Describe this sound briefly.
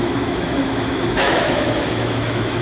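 185-series electric train coasting slowly into the platform on arrival, with a steady low hum.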